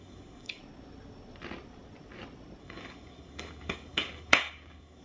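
Pringles potato crisp crunching as it is chewed: a run of crackling crunches, soft at first, then four sharper, louder ones in quick succession near the end, the last the loudest.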